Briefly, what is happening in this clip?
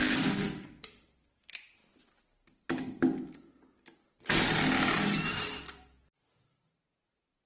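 Cordless 18 V impact tools, a Makita DTD172 impact driver and a Milwaukee M18 FIW2F12 impact wrench, hammering 4x90 mm wood screws into a timber beam.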